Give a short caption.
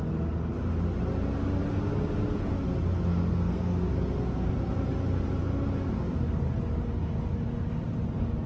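Alexander Dennis Enviro300 bus's diesel engine heard from the rear of the passenger cabin, running with its pitch rising and falling several times.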